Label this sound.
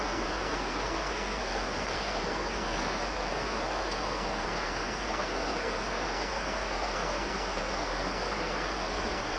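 brook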